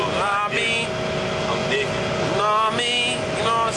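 Steady drone of a moving Greyhound coach heard from inside the passenger cabin: road and engine noise with a constant hum, under men's voices talking.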